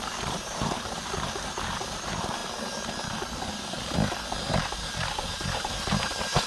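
Cordless drill fitted with a paddle mixer running steadily, stirring dry groundbait powder in a plastic bucket before the mix is wetted.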